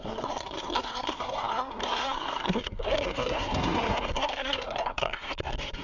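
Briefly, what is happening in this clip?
Rusty steel tow chains clanking and rattling as they are handled on the rollback's metal deck, over the steady hum of the tow truck's engine running.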